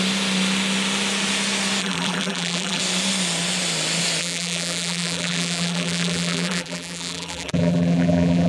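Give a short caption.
Modified International diesel pulling tractor under full power pulling the sled, a steady, loud engine drone.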